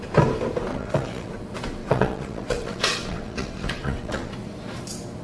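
Scattered knocks and clunks with a brief rustle, as the water heater timer box is handled and fitted against the wall.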